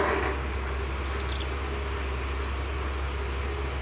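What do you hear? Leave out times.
Caterpillar 320CL long-reach excavator at work: its diesel engine runs with a steady low drone.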